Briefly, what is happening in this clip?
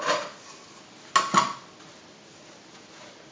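Kitchen tools knocking and clattering on a wooden pastry board: a few scattered knocks.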